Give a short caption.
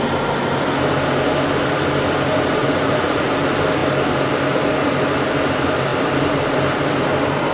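Steady rushing roar of a jet fighter in flight heard from inside the cockpit, engine and airflow noise together. Its tone shifts abruptly a few times.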